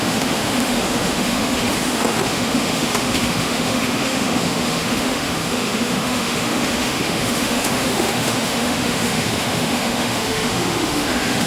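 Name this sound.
room noise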